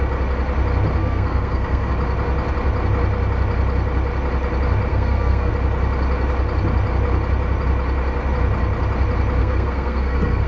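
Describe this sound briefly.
Crab boat's engine running steadily, an even drone with no changes in speed.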